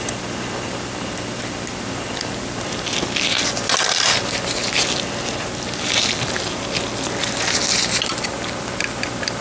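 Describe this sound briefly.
Gloved hands handling small plastic scale-model car parts: faint scattered clicks, taps and rustles.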